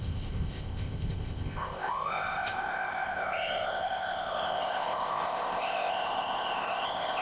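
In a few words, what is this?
rocket launch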